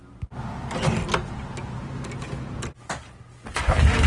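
Indistinct knocks and clatter over a noisy background, then heavy low thumps and a sharp hit near the end.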